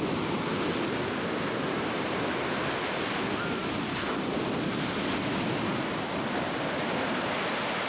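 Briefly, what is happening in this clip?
Ocean surf.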